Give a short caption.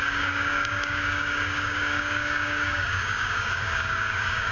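1977 Polaris TX-L snowmobile's two-stroke engine running hard from the seat.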